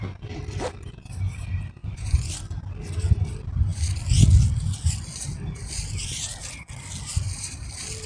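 Outdoor field ambience: uneven low wind rumble on the microphone, with a repeated high, scratchy rasping that starts about one and a half seconds in and continues.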